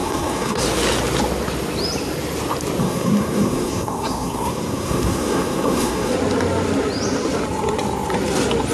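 Forest insects buzzing steadily, with a short call repeating every few seconds, small high chirps now and then, and a sharp click about half a second in.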